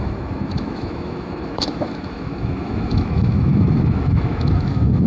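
Low street rumble with wind buffeting the microphone, and a single sharp click a little over a second in. The rumble swells toward the end as a pickup truck drives past.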